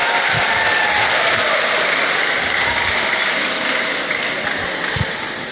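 Audience applauding, the clapping dying away steadily until it is faint near the end.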